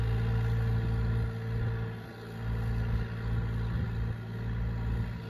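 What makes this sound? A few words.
excavator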